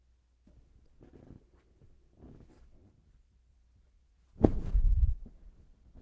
Person falling down onto a couch